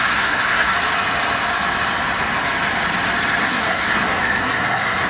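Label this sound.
steam locomotive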